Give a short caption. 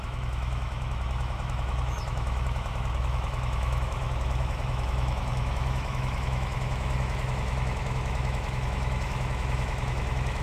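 1955 Allis-Chalmers WD45 tractor engine running at a steady low throttle as the tractor drives, with an even low pulsing exhaust beat.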